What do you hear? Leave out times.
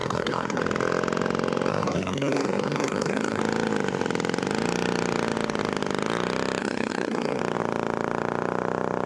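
3W 55 single-cylinder two-stroke petrol engine of a giant-scale model Spitfire running at taxi power.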